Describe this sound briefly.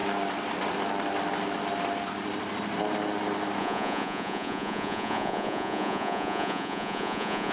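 Brahman 12 hp diesel engine running steadily, driving a JF-40 forage chopper through belts and pulleys as stalks are fed in and chopped.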